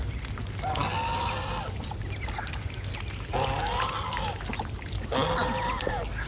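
Ducks calling faintly three times, each call drawn out and rising then falling in pitch, with light clicks in between.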